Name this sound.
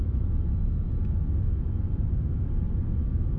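airliner cabin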